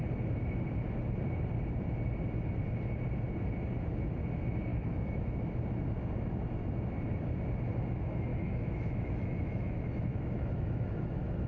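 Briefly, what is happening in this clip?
Running noise of a 100 series Shinkansen train at speed, heard inside the passenger car: a steady low rumble of wheels on rails with a faint high whine over it. A single sharp click sounds late on.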